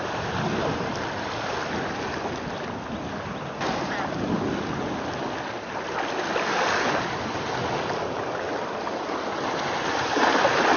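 Small waves washing in the shallows at a sandy shore, with wind on the microphone; the wash swells and fades a few times.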